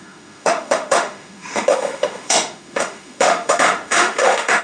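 Spoons knocking and clanking against metal mixing bowls as snow is scooped and stirred: an irregular run of about fifteen sharp knocks, starting just under a second in.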